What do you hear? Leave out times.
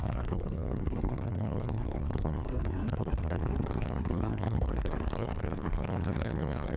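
Wind noise rushing over the microphone of a camera on a Zero FX electric motorcycle ridden at speed, up to about 135 km/h.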